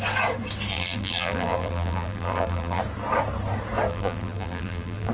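Wooden spoon stirring a thick cream-and-cashew gravy in a nonstick pot, scraping and rubbing along the pot in repeated strokes, roughly two a second.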